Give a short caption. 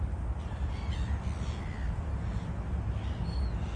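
A flock of gulls calling: many short, scattered cries over a steady low rumble.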